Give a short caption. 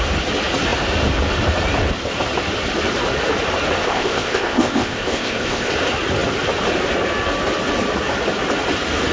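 Passenger train running along the line, heard from aboard: a steady rumble with wheels clacking over the rail joints.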